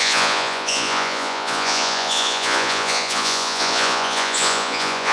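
Squash rally: sharp knocks of the ball struck by rackets and hitting the court walls, with brief high squeaks of court shoes on the wooden floor.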